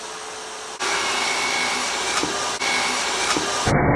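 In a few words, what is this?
table saw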